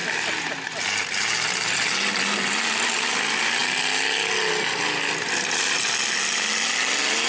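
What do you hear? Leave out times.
Several demolition-derby cars' engines revving up and down, their pitches rising and falling and overlapping, over a steady noisy background.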